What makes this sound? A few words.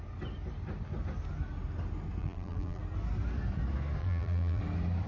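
vehicle engine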